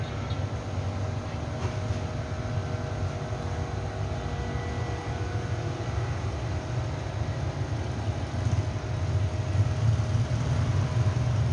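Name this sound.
ambient noise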